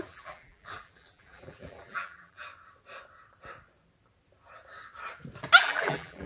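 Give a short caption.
Two English bulldog puppies tussling over an antler chew, making irregular breathing and snuffling noises with short bursts of sound.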